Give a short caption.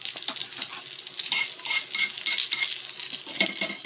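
Egg frying in oil in a miniature aluminium frying pan.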